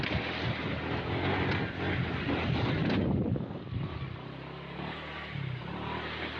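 Motorcycle engine running under way, with wind buffeting the microphone; the engine's steady hum comes through more plainly in the second half.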